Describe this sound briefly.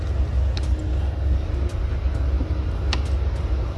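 Steady low hum.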